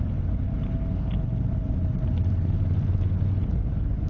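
Honda NC750X motorcycle riding at road speed: a steady low rumble of its parallel-twin engine mixed with wind and road noise.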